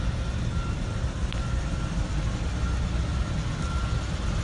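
Outdoor background rumble of distant traffic with a faint, high, repeated beep every half second to a second, and a single sharp click about one and a half seconds in.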